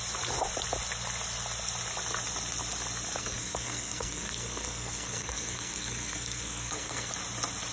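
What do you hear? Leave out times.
Pig tails deep-frying in hot oil in a pot: a steady sizzle dotted with many small pops and crackles.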